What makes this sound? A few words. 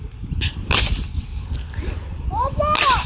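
whip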